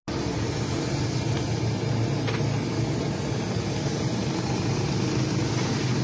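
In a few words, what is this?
traffic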